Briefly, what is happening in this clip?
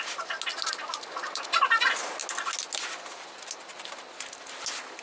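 Thin stainless steel foil crinkling and clicking in the hands as it is folded into an envelope around a knife blade, the wrap that keeps oxygen off the steel during hardening. A quick run of sharp crackles.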